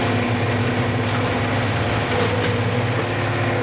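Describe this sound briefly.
Skid steer engine running steadily while its Sweepster hopper broom turns and sweeps gravel, with irregular clicks and crunches of stones over the engine note. The engine's pitch shifts slightly now and then.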